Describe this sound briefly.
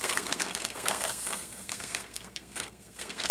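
Packaging of a mail package crinkling and rustling in irregular crackles as hands open it and dig through its contents.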